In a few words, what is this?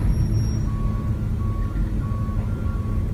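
garbage truck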